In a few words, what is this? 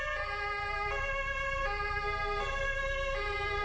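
siren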